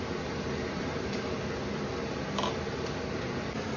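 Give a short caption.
Wet, freshly washed moong dal hitting hot oil in a steel pressure cooker.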